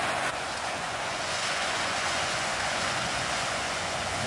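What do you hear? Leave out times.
Heavy ocean surf breaking in a shorebreak: a continuous rushing wash of water that swells in loudness several times as waves crash, with wind on the microphone.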